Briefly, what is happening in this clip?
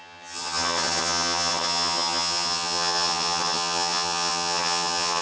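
MIG (gas metal arc) welding with an ESAB Rebel 235 running 0.035 wire under C25 gas at 18.5 volts and 220 wire feed speed.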